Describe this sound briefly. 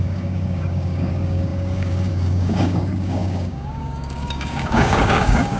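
Excavator's diesel engine running steadily with a low hum as it wades through floodwater.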